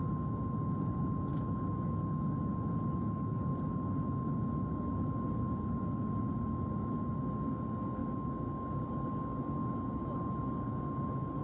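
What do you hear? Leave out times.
Cabin noise of a Boeing 737 MAX 8 in flight, heard at a window seat beside the wing: a steady roar from its CFM LEAP-1B engines and the airflow, with a constant high tone riding over it.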